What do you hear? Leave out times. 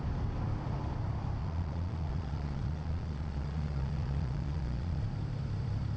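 Caterpillar C15 Acert straight-six diesel of a truck running steadily under way.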